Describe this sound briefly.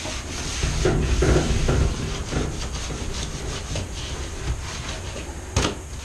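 Bathroom scrub mitt rubbing over a bathtub's surface in repeated scrubbing strokes.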